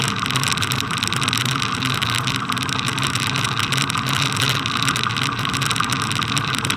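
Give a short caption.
A bicycle rolling over packed snow, picked up through a loosely fixed bike-mounted camera: a steady rolling drone.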